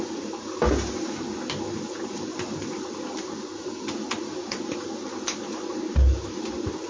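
Hands working a ball of dough: a few soft knocks and clicks as it is handled and set down, the strongest about half a second in and about six seconds in, over a steady background hum and hiss.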